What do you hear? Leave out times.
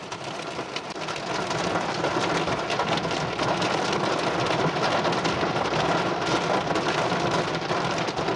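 Hail and heavy rain drumming on a car's roof and windscreen, heard from inside the car as a dense, steady patter of hits.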